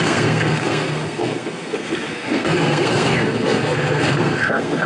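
Indistinct voices talking, with scattered knocks and clatter from people moving things about on a stage during a scene change.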